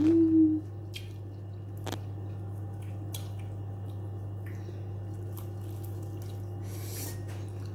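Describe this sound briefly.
Small clicks and soft wet sounds of people eating at a table, over a steady low hum.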